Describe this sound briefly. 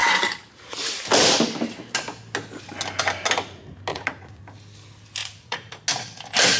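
Metal knocks, taps and rattles from hardware and hand tools being worked on a snowmobile.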